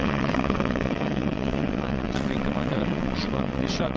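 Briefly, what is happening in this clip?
Several military helicopters flying overhead in formation.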